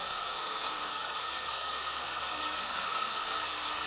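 Steady hiss with a faint low hum and a thin high tone, unchanging throughout.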